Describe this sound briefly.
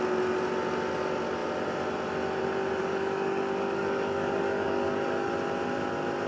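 Stadium Super Truck's V8 racing engine, heard from the truck's roof, held at high revs at full throttle.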